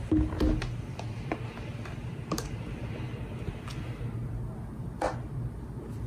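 MacBook Pro laptop handled on a table: two knocks in the first second, then a few scattered clicks from its keyboard, with one sharper click about five seconds in.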